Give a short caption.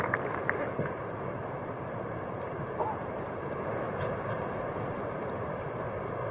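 Golf gallery applauding a good approach shot.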